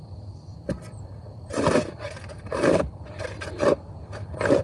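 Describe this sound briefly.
A long-handled shovel being driven into hard clay soil.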